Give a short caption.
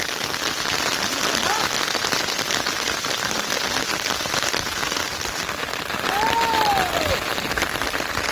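Steady rain falling, an even hiss full of fine patters.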